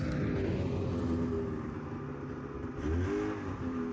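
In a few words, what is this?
snowmobile engine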